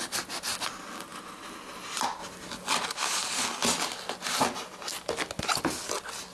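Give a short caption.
A package being opened: packaging tearing and crinkling, with scattered sharp clicks and taps.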